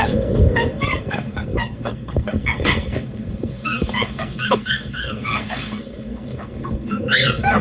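Young Pomeranian puppies whimpering and squeaking in short, high-pitched calls that drop in pitch, coming in quick runs of several a second.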